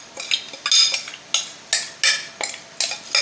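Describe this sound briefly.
Metal spoon knocking and scraping against a glass bowl to shake the last rice stuffing into a clay pot. There is a quick run of ringing clinks, a short pause.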